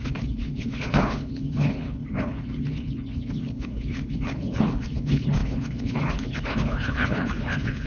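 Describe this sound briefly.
Soft rustling and small clicks of fingers handling a book's paper page, trying to turn it, over a low steady hum.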